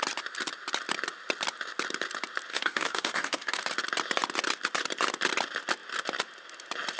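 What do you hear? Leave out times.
Ground fountain firework spraying sparks.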